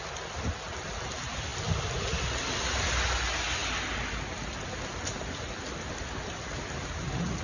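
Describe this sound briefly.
Heavy rain pouring down on a street in a steady hiss.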